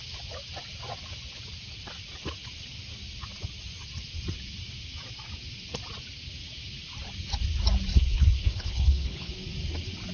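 Scattered short rustles and snips of grass being cut by hand, over a steady high insect drone. From about three-quarters of the way in, a low rumble joins.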